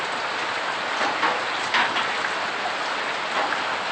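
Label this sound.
rain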